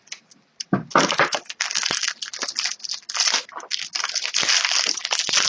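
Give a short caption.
Clear plastic wrapping around trading cards being torn open and crinkled by hand.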